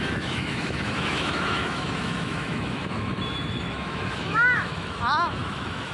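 Wind rushing over the microphone and the steady road and engine noise of a moving two-wheeler in city traffic.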